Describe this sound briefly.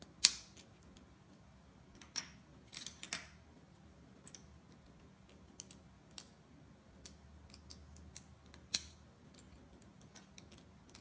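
Small plastic building bricks and wheel pieces clicking and snapping together by hand: irregular sharp clicks with a few louder snaps, and quiet handling rustle between them.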